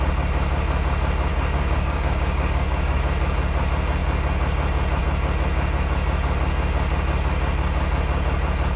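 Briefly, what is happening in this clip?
A large engine running steadily at one constant speed, with a low hum and no change in pitch or load.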